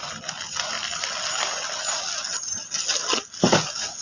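A plastic courier mailer and the clear plastic bags around folded shirts crinkling and rustling as the shirts are pulled out of the mailer, with a louder rustle about three and a half seconds in.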